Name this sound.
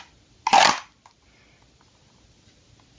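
gun holster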